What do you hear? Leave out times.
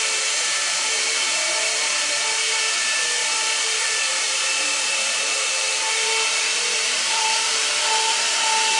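CNC router spindle running steadily with an end mill cutting into a layered wooden pattern: a steady whine over cutting noise.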